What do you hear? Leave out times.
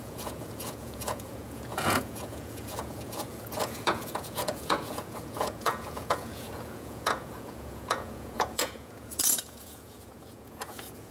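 Irregular metal clinks and taps of a ratchet, extension and 13 mm socket working at a truck door hinge bolt.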